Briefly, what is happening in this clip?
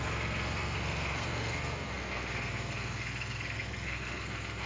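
Tractor engine idling steadily.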